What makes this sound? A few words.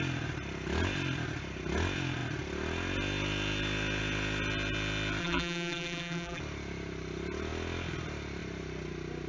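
dirt bike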